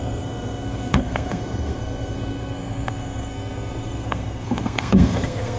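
Steady low electrical hum, with a sharp knock about a second in and a louder cluster of knocks near the end.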